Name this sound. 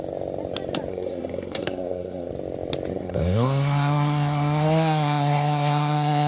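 chainsaw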